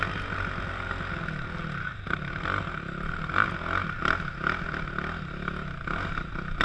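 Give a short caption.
A snow bike's dirt-bike engine being ridden hard.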